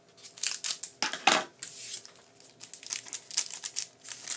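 Foil trading-card pack being torn open by hand, the wrapper ripping and crinkling in a run of quick crackly bursts, loudest about one and a half seconds in.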